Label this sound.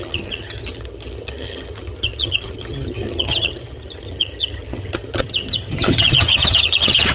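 chicks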